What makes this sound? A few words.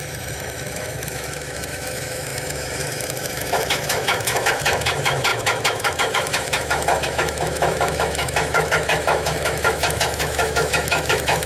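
hammer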